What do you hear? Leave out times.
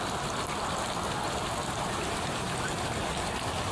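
A flock of Canada geese dabbling and feeding on the water, making a steady soft wash of small splashes and ticks.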